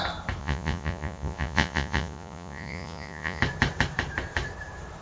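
Clear acrylic stamp block with a rubber leaf stamp tapped repeatedly onto an ink pad to ink it up: quick runs of light knocks, with a short pause in the middle.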